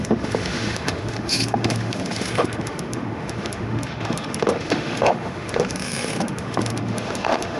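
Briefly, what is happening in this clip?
Fishing reel cranking and ratcheting as a hooked bass is reeled in from a kayak, with scattered sharp clicks and knocks throughout.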